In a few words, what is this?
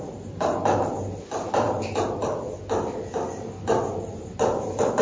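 tapping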